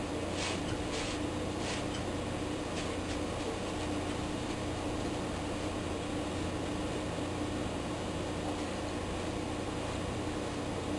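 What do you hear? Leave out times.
Steady low hum and hiss of background machine noise, unchanging throughout.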